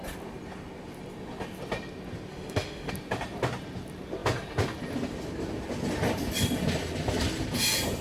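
Double-decker express train's wheels clattering over rail joints and junction points: irregular clicks and knocks over a steady rumble, growing busier and louder toward the end.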